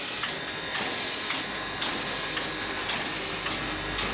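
US Army 2-8-0 steam locomotive No. 610 working under steam, its exhaust chuffing in a steady beat of about two a second, with a low rumble building from about one and a half seconds in.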